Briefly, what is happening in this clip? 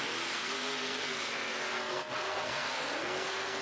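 Mega truck engine revving hard, its pitch climbing and dropping repeatedly as the throttle is worked.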